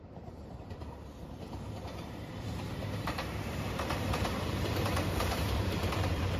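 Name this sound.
diesel train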